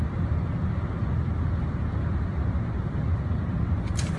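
Steady cab noise of a Ford pickup truck driving at highway speed: a continuous low rumble of road and engine. A few brief clicks come near the end.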